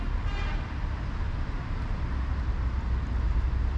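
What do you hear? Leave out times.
Outdoor city ambience: a steady low rumble of road traffic.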